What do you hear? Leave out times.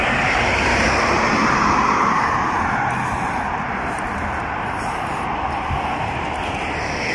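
Road traffic: cars driving past on a wide road.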